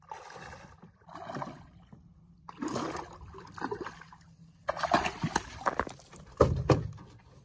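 A hooked redfish thrashing and splashing at the water's surface in several short bursts of splashing, with a louder thump near the end.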